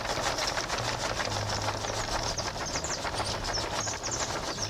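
Dry, crumbly burrito (té de burro) leaves sliding off folded paper into a thin, soft plastic tub: a dense, continuous patter of tiny ticks as the leaves land.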